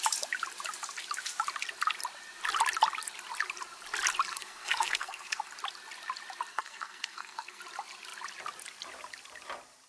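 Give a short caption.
Water running from a bathtub spout into the tub and splashing around bare feet as a hand rubs them, with many small splashes and drips.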